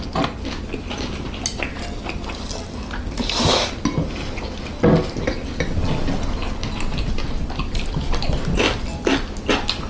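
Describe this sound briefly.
Close-up eating sounds: chewing and slurping of Chapagetti black-bean noodles, with chopsticks clicking against bowls and the pan.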